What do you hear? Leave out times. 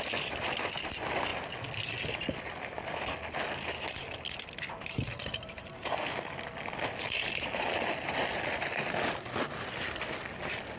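Clear plastic packaging bag crinkling and rustling, with scattered clicks and taps of hard plastic fan parts being handled.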